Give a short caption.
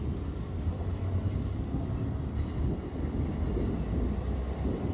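A Line 4-Yellow electric metro train rolling slowly past on depot track, its wheels and running gear giving a continuous low rumble. A thin, high wheel squeal comes and goes over it.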